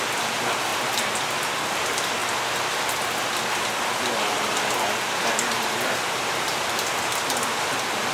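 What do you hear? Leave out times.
Steady hiss of water.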